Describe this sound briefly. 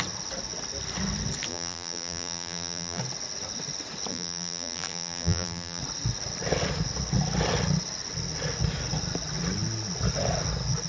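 Lions growling and snarling in low rumbles, on and off, while feeding together at a kill, with scattered sharp clicks.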